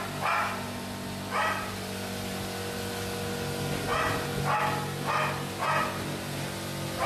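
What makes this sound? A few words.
dog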